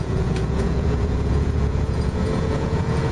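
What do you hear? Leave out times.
Scania OmniCity articulated bus heard from inside the passenger cabin while on the move: a steady low engine and road rumble, with a thin whine that slowly rises and falls several times.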